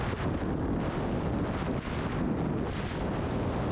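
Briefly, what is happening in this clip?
Steady wind buffeting a helmet-mounted GoPro microphone while skiing downhill at speed, mixed with the hiss of skis running over groomed snow.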